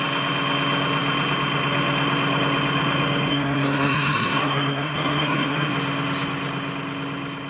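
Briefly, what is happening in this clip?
Fire engine engines running steadily at the fire scene, a constant engine hum with steady tones.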